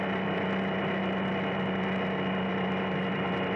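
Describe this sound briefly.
Triumph Street Triple's three-cylinder engine cruising at a steady speed, a loud, even engine note.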